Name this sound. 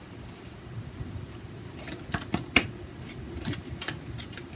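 cards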